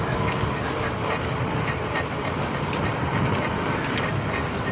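Riding noise of a KBO Breeze e-bike at about 17 to 20 mph: a steady rush of tyres and wind, with a faint steady tone and scattered light clicks.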